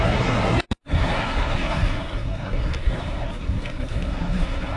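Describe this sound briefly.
Beach ambience: small waves lapping at the sandy water's edge, with wind rumbling on the microphone.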